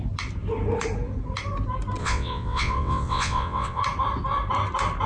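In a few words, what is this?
clicking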